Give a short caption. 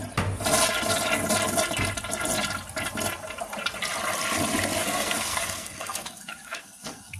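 2000s American Standard Cadet toilet flushing.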